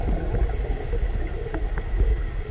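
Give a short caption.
Scuba regulator breathing heard underwater: exhaled bubbles rumbling and gurgling in long swells, about three of them, with quieter stretches between.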